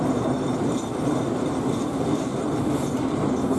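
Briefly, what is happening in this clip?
Class 68 diesel locomotive passing with a train of container wagons: a loud, steady engine hum.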